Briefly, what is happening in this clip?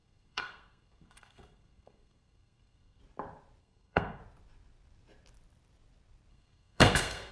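A few light knocks as plywood parts are set together.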